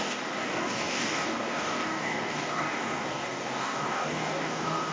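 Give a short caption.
Side-loader garbage truck working and pulling away: its engine runs and revs.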